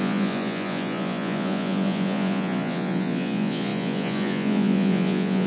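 An engine running steadily: a low, even drone holding one pitch, swelling slightly about five seconds in.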